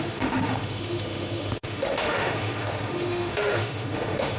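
Sweet potato slices sizzling in ghee in a nonstick frying pan while a spatula stirs and turns them, scraping against the pan. The sound cuts out for an instant just under two seconds in.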